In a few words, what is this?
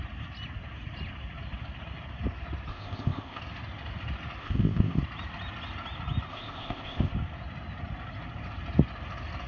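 diesel locomotive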